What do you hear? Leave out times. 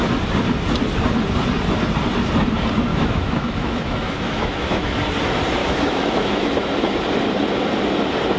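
Steam-hauled passenger train running, heard from a carriage window: a steady rumble with the clickety-clack of the coach wheels over the rail joints.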